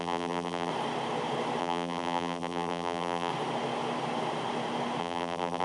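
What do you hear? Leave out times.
A diesel railcar idling while stopped: a steady engine drone with one constant hum-like tone, unchanging throughout.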